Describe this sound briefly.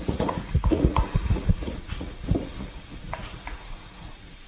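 Wooden spoon chopping and scraping through flour and fat in a stainless steel mixing bowl, breaking the fat into the flour for pastry.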